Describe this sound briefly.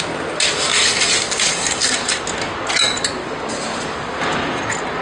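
Stainless steel rotary drum grater hand-cranked through cucumber, with runs of rapid metallic clicking and rasping as the drum turns. Between the runs come a few single, louder sharp metal clacks.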